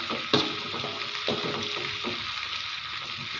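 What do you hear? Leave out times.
Ground shallot, garlic and bird's-eye chili paste sizzling in hot oil in a metal wok while a metal spatula stirs and scrapes it, being sautéed until fragrant. Several sharp clacks of the spatula against the wok.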